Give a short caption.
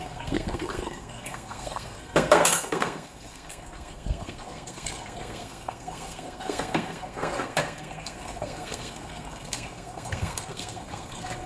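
Water trickling and dripping in a car's cooling system after a radiator flush, with a few short knocks and rattles of a ratchet wrench and the plastic coolant overflow tank as it is unbolted.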